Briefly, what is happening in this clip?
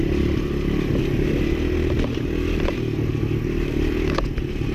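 A 1984 Suzuki DR100's small single-cylinder four-stroke engine is running under way, its revs rising and falling in steps over and over. Scattered knocks and rattles come from the bike bouncing over rough ground.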